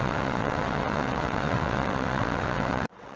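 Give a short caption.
Rushing white water of a rocky mountain stream, a steady roar of rapids pouring between boulders.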